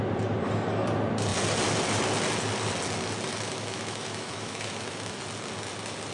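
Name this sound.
welding arc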